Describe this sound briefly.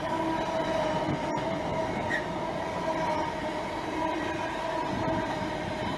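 Intermodal container freight train's wagons rolling past at speed, a continuous rumble and rattle with a steady high ringing from the wheels.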